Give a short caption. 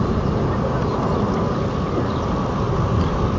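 Steady low outdoor rumble with a few faint bird chirps.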